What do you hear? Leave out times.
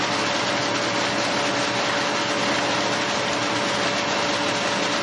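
Concrete mixer truck's engine running steadily with the drum turning as concrete is discharged down the chute: a continuous, even mechanical rumble and hiss.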